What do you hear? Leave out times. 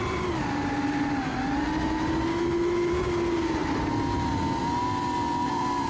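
Brushless motors and propellers of a 3-inch FPV quadcopter whining, heard through the onboard GoPro, with wind rumble on its microphone.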